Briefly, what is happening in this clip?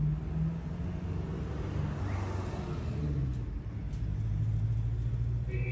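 Street traffic.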